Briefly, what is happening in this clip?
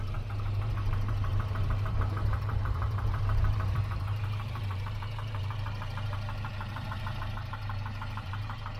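Volvo B230 2.3-litre four-cylinder engine running with a fast, even, loud knocking rattle: piston slap, which slaps like that whatever the engine temperature.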